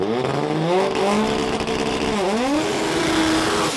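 Turbocharged four-cylinder VW Gol drag car revving hard in a burnout, its front tyres spinning and squealing. The revs climb and hold high, dip briefly about halfway, then drop near the end as a high whistle falls away.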